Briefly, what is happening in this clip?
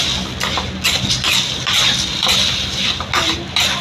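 Metal spoon stirring and scraping mung beans around a hot wok, with a steady sizzle and hiss of steam.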